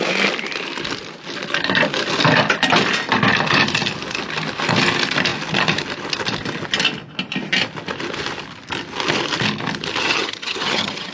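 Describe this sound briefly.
Ice cubes clattering and cracking inside a plastic zip-top bag as it is handled and shaken, with the plastic crinkling; a dense, continuous run of clicks and cracks.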